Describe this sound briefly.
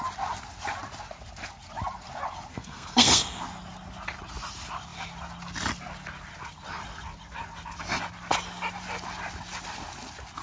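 Pit bull-type dogs play-wrestling: panting and many short whines and yips, with a few sharp knocks.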